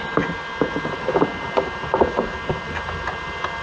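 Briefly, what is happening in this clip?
Small scattered clicks, taps and scrapes of fingers hand-threading the mounting screws of a new blower motor resistor into the plastic blower housing.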